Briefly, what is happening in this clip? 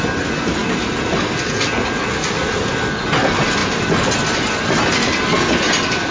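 A train's cars rolling steadily past at close range, wheels clacking over the rail joints.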